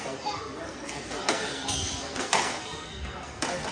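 Squash rally: a squash ball struck by rackets and hitting the court walls, sharp cracks roughly once a second from about a third of the way in, over spectators talking.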